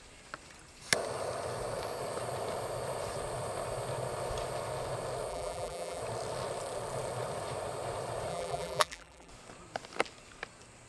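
Handheld butane torch clicked on about half a second in, its flame blowing steadily into a kamado grill's bottom vent to light lump charcoal, then shut off with a click near the end.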